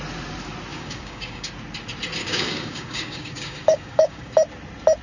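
Garmin GPS navigator beeping five times in quick succession, one short, clear beep of the same pitch for each press on its touchscreen, about half a second apart near the end. Under them is a low steady hum in the truck cab.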